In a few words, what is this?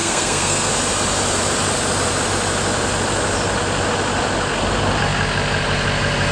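diesel engine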